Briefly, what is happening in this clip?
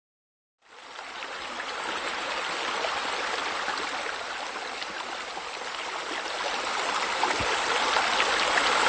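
Water running and splashing steadily.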